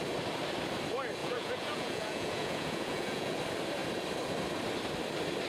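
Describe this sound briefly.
Empty coal hopper cars of a freight train rolling past close by: a steady rumble and clatter of wheels on the rails.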